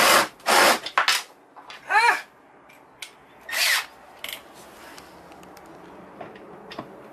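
Cordless power driver running in about five short bursts over the first four seconds, its motor spinning up and down, as it drives fine-thread bolts down into a boat seat pedestal's bolt circle. It then falls quieter.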